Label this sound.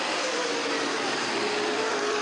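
race car engine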